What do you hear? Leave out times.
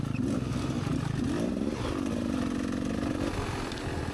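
Rieju MR300's 300 cc two-stroke enduro engine under riding load.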